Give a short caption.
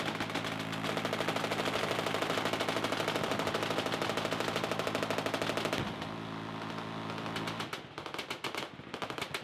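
Full-auto machine-gun fire, several guns going in long overlapping bursts.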